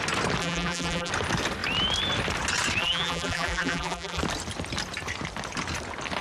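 Horse hooves clip-clopping on cobblestones as a horse-drawn carriage moves, with a rattle of the carriage. Two short rising whistles come about one and a half and two and a half seconds in.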